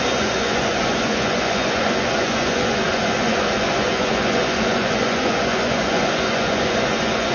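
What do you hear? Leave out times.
Vacuum cleaner running steadily through its hose: an even rush of air with a steady high motor whine, unchanging throughout.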